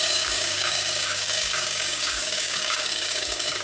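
Tabletop prize wheel spinning, its pointer clicking rapidly over the pegs on the rim; the clicks slow and space out as the wheel winds down.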